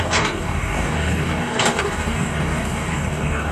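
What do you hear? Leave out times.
Diesel engine of a crawler excavator running steadily as it digs soil.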